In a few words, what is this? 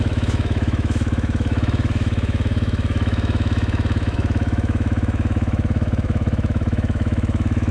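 dirt bike engine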